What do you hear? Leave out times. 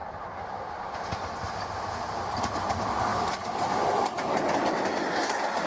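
Electric-hauled passenger train passing close by. The rumble grows as it approaches.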